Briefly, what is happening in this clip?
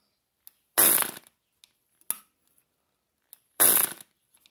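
Small Cox model glow engine being restarted: a few short pops and sputters.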